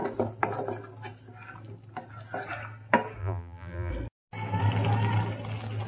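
A spoon or spatula stirring a pan of chicken curry, with scattered clicks and scrapes against the pan over a faint steady hum.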